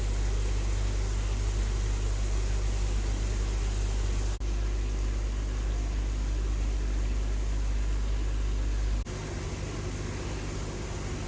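Steady low hum with an even hiss over it, from aquarium pumps and aeration running. The sound breaks off for an instant about four seconds in, and the deepest part of the hum drops away about nine seconds in.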